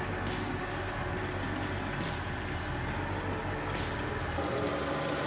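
Drill press running and boring into a small plywood piece with a drill bit, a steady machine sound whose character shifts about four and a half seconds in.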